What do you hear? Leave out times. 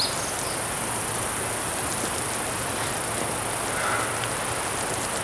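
Outdoor forest ambience: insects buzzing steadily at a high pitch.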